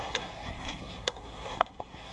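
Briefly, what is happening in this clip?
Mountain bike riding fast down a dirt trail: tyres rumbling over the dirt, the bike rattling and wind on the microphone.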